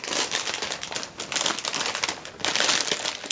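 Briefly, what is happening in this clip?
Crinkly packaging being handled and crumpled in uneven bursts as a laptop sleeve is taken out of its wrapping.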